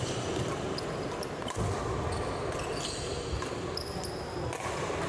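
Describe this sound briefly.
Badminton rally: irregular sharp racket strikes on the shuttlecock and short high squeaks of shoes on the court floor, over steady background noise.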